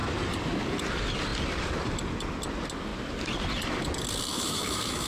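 Daiwa Saltiga 8000 spinning reel cranked under load against a hooked fish, its mechanism ticking irregularly, with a steadier high whir joining about three and a half seconds in. Wind on the microphone and lapping sea underneath.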